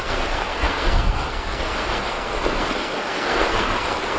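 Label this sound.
waves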